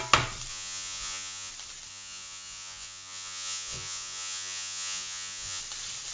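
Sambal belacan (minced chili paste with belacan) sizzling in oil in a wok while it is stirred with a spatula, with a sharp knock of the spatula against the pan about half a second in and a lighter one about four seconds in.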